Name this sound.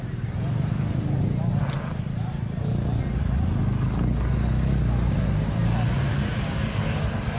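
truck engine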